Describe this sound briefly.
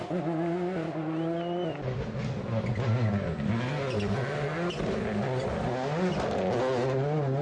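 Škoda Octavia WRC rally car's turbocharged four-cylinder engine at full attack, its pitch climbing and dropping again and again through gear changes and lifts for a corner, with tyre noise on the loose surface.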